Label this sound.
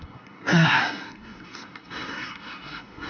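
man's voice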